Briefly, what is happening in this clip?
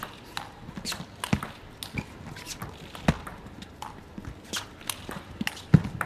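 Table tennis rally.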